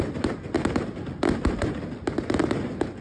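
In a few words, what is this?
fireworks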